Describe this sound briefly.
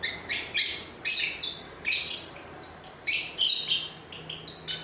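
A pair of caged lovebirds chirping: a steady stream of rapid, high-pitched chirps in short clusters with only brief pauses between them.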